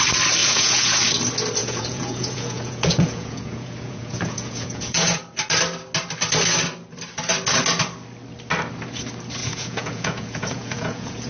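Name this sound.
sink water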